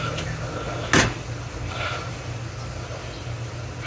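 A single sharp click about a second in: a kitchen knife stabbing a vent hole through the pie crust taps the cast-iron skillet underneath. Otherwise quiet room tone with a faint low hum.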